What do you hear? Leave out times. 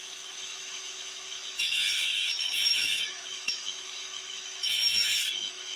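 Bosch GWS 8-100 CE angle grinder running on its low speed setting with a steady whine.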